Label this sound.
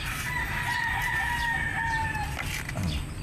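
rooster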